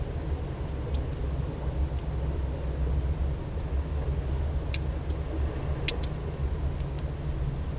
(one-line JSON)
{"title": "Kitchener Road, Takapuna, Auckland, New Zealand - water drips in lava cave", "date": "2020-08-06 19:13:00", "description": "Crouched inside a lava cave, listening to drips fall from the ceiling, amidst the Fossil Forest", "latitude": "-36.78", "longitude": "174.78", "altitude": "11", "timezone": "Pacific/Auckland"}